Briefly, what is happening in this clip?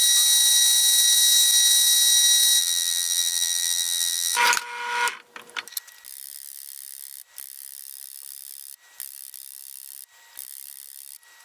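A benchtop drill press runs with a steady high whine while drilling into a small metal quick-release fitting clamped in a vise.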